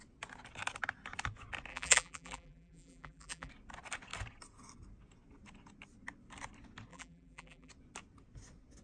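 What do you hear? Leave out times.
Irregular clicks and taps from keyboard keys and the small metal parts of an auto-clicker's steel pressing arm, handled and adjusted with a hex key.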